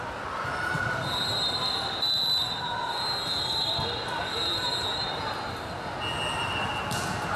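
Gym sounds between volleyball rallies: spectators and players chattering and balls bouncing on the hardwood floor. Near the end, a short steady whistle-like tone is followed by a sharp hit, fitting the referee's whistle and the serve.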